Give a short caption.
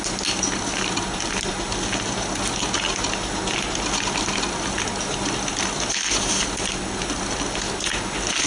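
Plastic Pyraminx puzzle being twisted by hand: irregular clicks and clacks as its layers and tips turn.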